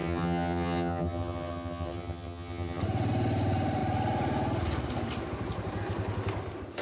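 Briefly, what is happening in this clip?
Bajaj Platina motorcycle's single-cylinder four-stroke engine running under way.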